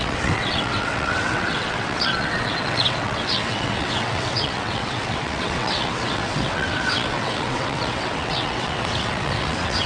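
Small birds chirping, short high chirps about once a second with a few softer whistled notes, over a steady rushing outdoor background like wind.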